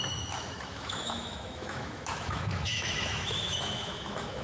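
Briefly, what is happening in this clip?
Table tennis balls in play, clicking off paddles and tables at an irregular pace with short high pings as they bounce, over background chatter.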